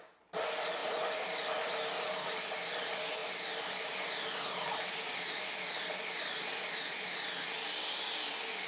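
Ninja Mega Kitchen System 1500-watt, 2-horsepower blender motor running on pulse, its blade chopping a load of spinach, carrots and other hard vegetables. It starts about half a second in and then runs steadily at full speed.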